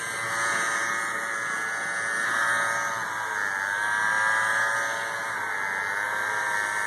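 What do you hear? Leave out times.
Shed Pal cordless handheld pet-hair vacuum running as it is drawn through a cat's fur: a steady motor whine whose pitch dips and recovers several times under load.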